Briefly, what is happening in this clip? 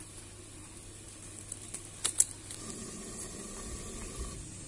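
Food sizzling quietly in a cooking pan, with several sharp clinks.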